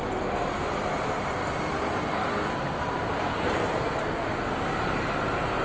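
Steady traffic noise, an even hiss of passing vehicles with no distinct events.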